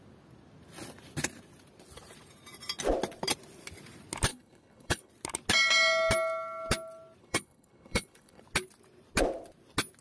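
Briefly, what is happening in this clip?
Hand hammer striking a steel chisel bar into rock to chip out gold ore.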